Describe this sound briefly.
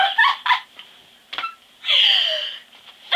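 Girls giggling in short bursts, with breathy laughs between brief pauses.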